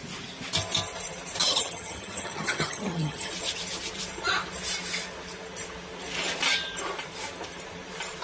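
Scattered light clinks and taps of steel utensils and plates as the dough is handled, a few knocks standing out about a second, a second and a half, and nearly seven seconds in, over a faint steady hum.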